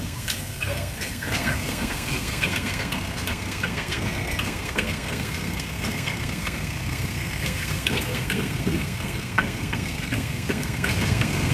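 Char hor fun rice noodles sizzling in a wok, stirred and tossed with a metal spatula and ladle, with frequent scraping clinks of metal on the wok.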